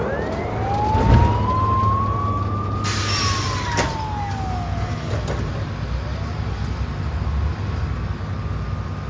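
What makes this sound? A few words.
siren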